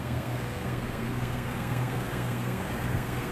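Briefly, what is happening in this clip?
Twin outboard motors running steadily at cruising speed, a constant low drone, over the rush of the boat's wake.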